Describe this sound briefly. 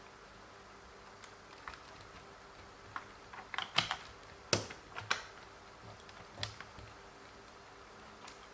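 Irregular clicks and light knocks of the small plastic suspension parts of a WLToys 144001 RC car being handled and fitted by hand.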